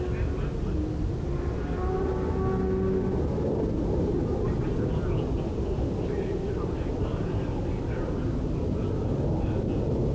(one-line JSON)
{"title": "Jacksons Ln, Scarborough, UK - Gold Cup 2020 ...", "date": "2020-09-11 15:07:00", "description": "Gold Cup 2020 ... 600 odd and 600 evens qualifying ... Memorial Out ... dpa 4060 to Zoom H5 ...", "latitude": "54.27", "longitude": "-0.41", "altitude": "144", "timezone": "Europe/London"}